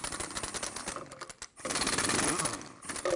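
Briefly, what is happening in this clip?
Half-inch impact gun hammering the lug nuts loose on a pickup's wheel, in two bursts of rapid hammering with a short pause between.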